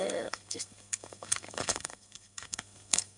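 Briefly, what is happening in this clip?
Hard plastic Lego bricks clicking and scraping as the roof of a Lego model car is worked and pried off.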